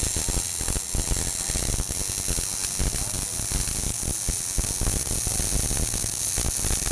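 Wire-feed (MIG) welding arc burning steadily as a bead is laid on steel plate: a loud, dense, irregular crackling sizzle.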